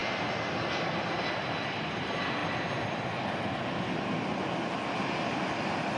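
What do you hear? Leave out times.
Twin Pratt & Whitney PW2040 turbofans of a Boeing 757-200 freighter at takeoff thrust through the takeoff roll, lift-off and climb-out: a steady, loud wash of jet noise.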